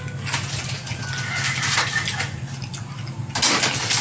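Wet mouth sounds and soft clicks of eating a ripe jackfruit bulb. About three and a half seconds in comes a sudden loud rustling as the half jackfruit is picked up and handled, over a steady low hum.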